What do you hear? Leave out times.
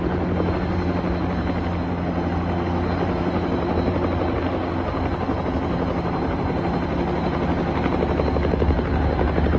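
Firefighting helicopter with a water bucket slung on a long line, its rotor and engine running steadily as it hovers low to dip the bucket into a river.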